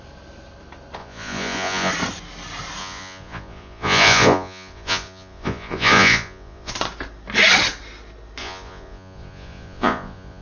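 Cutting boards being slid out of a slotted storage stand and laid on a countertop: a rubbing scrape, then a run of sharp clacks and knocks as the boards hit the stand and counter, and one last knock near the end.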